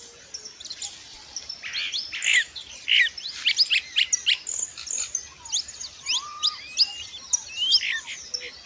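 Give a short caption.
Several wild birds singing and calling at once: a dense, overlapping chorus of quick chirps, trills and sweeping whistles.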